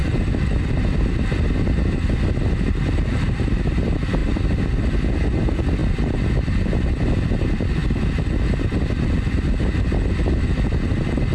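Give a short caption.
Shrimp boiling hard in a covered frying pan with a glass lid: a loud, steady, rumbling bubbling.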